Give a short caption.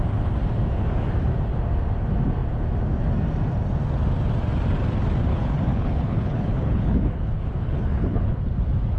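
Steady low vehicle rumble with road noise, swelling briefly a few times.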